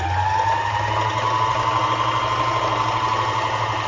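Needle-felting machine running for about five seconds, its needles punching rapidly into green wool to felt a leaf. The motor speeds up as it starts and slows to a stop near the end.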